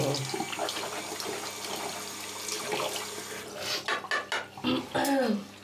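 Bathroom tap running into a sink while water is splashed onto a face, with a run of splashes about three and a half seconds in and a short voiced sound among them near the end.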